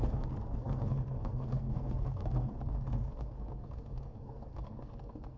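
Glider's landing wheel rumbling over a grass airstrip during the ground roll, with rattles from the airframe; the rumble dies down over the last couple of seconds as the glider slows.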